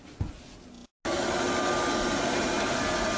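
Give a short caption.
Two short thumps in a quiet room.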